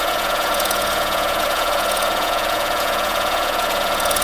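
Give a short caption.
Domestic sewing machine running steadily through free-motion quilting, the needle stitching continuously through the layered quilt as it is moved under gloved hands.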